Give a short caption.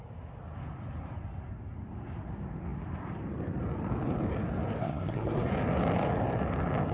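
Jet engine noise from a formation of military display jets passing overhead.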